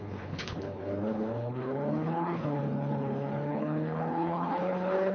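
Race car engine heard from inside the cabin, accelerating hard with the pitch climbing, shifting up once partway through and pulling on, then lifting off near the end with a flurry of rattling clicks.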